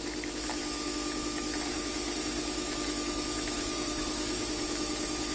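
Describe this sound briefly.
Nespresso capsule coffee machine brewing an espresso.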